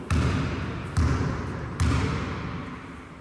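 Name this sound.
basketball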